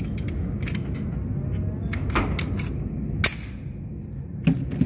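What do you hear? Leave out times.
Scattered sharp clicks, clacks and knocks from handling a pistol and a plastic range tray at the bench, over a steady low rumble.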